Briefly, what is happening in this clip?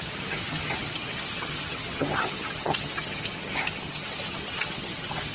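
Butter and sugar sizzling steadily in a hot pan with drained canned green beans, the sugar cooking down into a caramel sauce. Scattered short clicks sound over the sizzle.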